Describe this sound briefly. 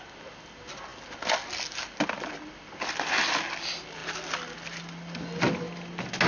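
A small packet crackling and crinkling as it is handled and crumpled in the hands.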